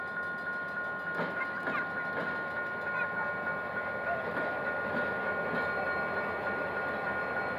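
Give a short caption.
GM GT22CW-2 diesel locomotive hauling a passenger train rumbling past at close range, its wheels clattering and knocking on the rails. Over it a level-crossing warning alarm sounds a steady two-tone signal that pulses at a regular beat.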